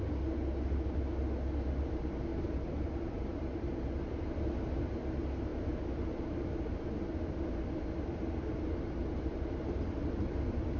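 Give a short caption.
Double-decker bus engine and road noise heard from inside the upper deck: a steady low rumble and drone while the bus drives along.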